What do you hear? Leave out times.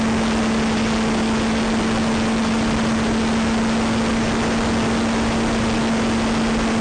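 Electric motor and propeller of a Multiplex Cularis model glider running steadily at one constant pitch, heard loud and close from a camera mounted on the aircraft. A dense rush of wind over the microphone runs under the drone.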